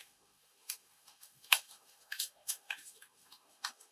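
Foam fruit-protector netting crinkling as it is rolled and pinched between the fingers: faint, irregular crackly clicks, about two a second.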